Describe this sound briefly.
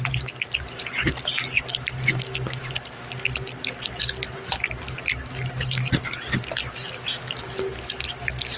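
Three cats chewing and smacking on soft chunks of chicken adobo and liver: a dense, irregular run of small wet clicks with no break.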